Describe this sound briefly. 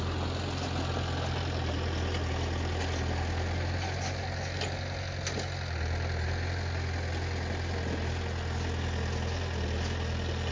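Heavy diesel engine of earthmoving machinery running steadily at a low pitch.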